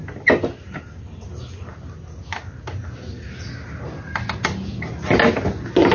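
Plastic clicks and knocks from the headlight cover of a Honda Supra X 125 FI being handled and lifted on its mounts: a few scattered single knocks, then a louder cluster of rattling clicks in the last second and a half.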